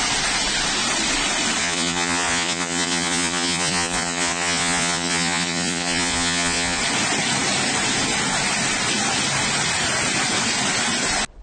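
Heavy hail and rain pouring down in a dense, steady rush, heard on a phone's microphone. It breaks off abruptly near the end.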